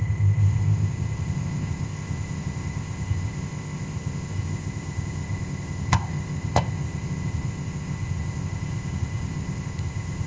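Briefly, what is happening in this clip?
Nest Heat Link heating receiver giving off a steady low electrical hum with a thin high whine above it, the sound of the failing, non-working unit.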